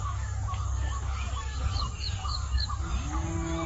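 White-breasted waterhen (dahuk) calling: a long run of short, evenly repeated notes, about three a second, the lure call used to draw waterhens into nets. About three seconds in, a lower drawn-out call joins and falls in pitch at its end.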